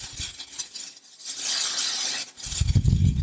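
Ethanol pouring from a plastic jug through a plastic funnel into a plastic container, a splashing hiss, with a louder low rumbling stretch about two and a half seconds in.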